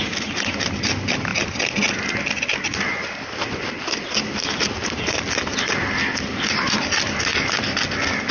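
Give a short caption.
Knife scraping the scales off a freshly caught fish.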